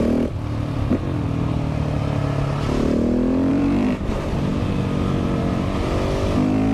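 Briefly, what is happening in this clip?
KTM 690 SMC R's single-cylinder engine heard from on board while ridden hard, its revs climbing in repeated pulls and falling back between them, with a few brief sharp breaks in the note.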